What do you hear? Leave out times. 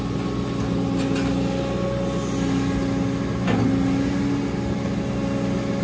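Menzi Muck M535 spider excavator's diesel engine running steadily under hydraulic work as the machine climbs down a wall. Its pitch rises and dips a little as the load changes, with a couple of short sharp knocks.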